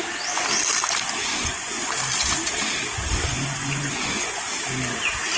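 Steady high-pitched insect chorus of crickets or cicadas, with a few faint clicks from hands working a small bowl.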